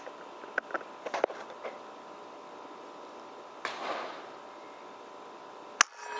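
Two sharp cracks of a PCP air rifle firing, one just after the start and one near the end, with scattered lighter clicks between them.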